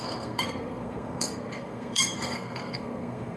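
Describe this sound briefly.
Metal spoon clinking and scraping against a plate.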